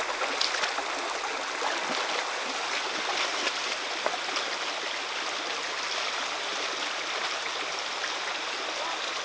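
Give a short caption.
Shallow rocky stream running, a steady rush of water over stones.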